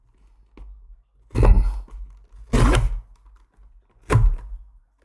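An accessory box and its packaging being handled and opened by hand: a faint tap, then three short thunks and rustles about one and a half, two and a half and four seconds in.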